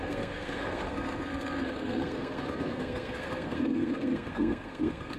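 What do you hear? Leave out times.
Dirt bike engine running under the rider, the throttle opening and easing off in repeated surges.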